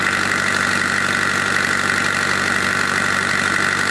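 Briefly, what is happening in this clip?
Kubota V1505 four-cylinder diesel engine running steadily, its radiator fan spinning.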